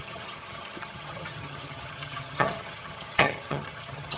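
Wooden spatula stirring macaroni in a metal wok over a low, steady sizzle. The pan is still hot just after the gas flame is turned off. Three sharp knocks of the spatula on the pan come in the second half, the loudest about three and a half seconds in.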